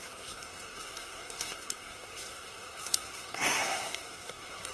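Small handling sounds of fingers pressing softened polymorph plastic around a kite's spar joint: a few faint clicks and taps, and a short rustle about three and a half seconds in, over a faint steady hum.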